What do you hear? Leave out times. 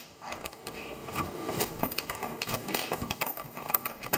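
Steel bolt and washer clinking and tapping on a wooden desktop as they are handled and fitted into a drilled hole: a scattered run of light, sharp metallic clicks.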